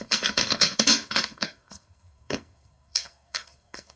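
A tarot deck being shuffled by hand: a quick run of card edges flicking and slapping together for about two seconds, then a few separate soft taps of cards about half a second apart.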